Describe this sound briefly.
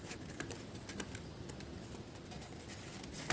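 Scattered light clicks and handling noise.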